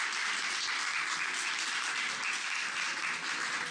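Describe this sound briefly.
A roomful of people applauding: dense clapping that starts suddenly.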